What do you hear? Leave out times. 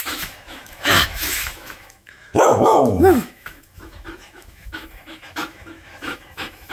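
Siberian husky vocalising in short bursts during excited play.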